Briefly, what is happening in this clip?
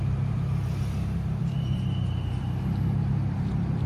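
Car engines in slow city traffic, with a low steady engine drone.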